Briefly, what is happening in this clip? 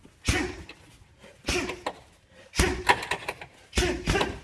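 Strikes landing on an Everlast heavy punching bag.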